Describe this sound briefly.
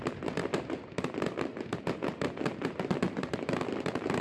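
Fireworks display: aerial shells and salutes bursting in rapid, dense barrages of bangs and crackling, with a couple of brief lulls between volleys.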